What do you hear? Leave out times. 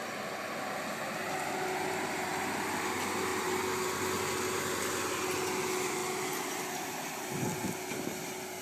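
Farm tractor pulling a Carre Pentasem tine seeder drill across tilled soil.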